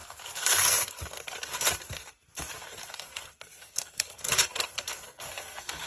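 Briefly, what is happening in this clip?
Padded mailer envelope and bubble wrap crinkling and crackling as they are handled and opened, with many small crackles.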